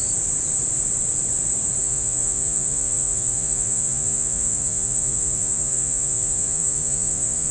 Omifuji, Yasu City, Shiga Prefecture, Japan - Cicada
A lone cicada singing in a Japanese cherry tree along a path beside a small river. The high-frequency sound of the cicada can be heard over the rumble of a waterfall and some human sounds. (WLD 2017)